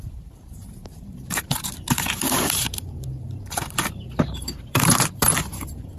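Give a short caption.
Small metal hardware handled on a wooden workbench: clicks, knocks and scrapes of a screw, nut and washers.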